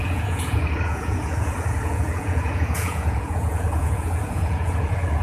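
Diesel railway engine running with a steady low rumble, from a train set being reversed, with a couple of short metallic clicks about a second and two and a half seconds in.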